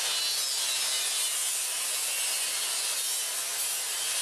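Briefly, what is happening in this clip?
Angle grinder clamped in a vise.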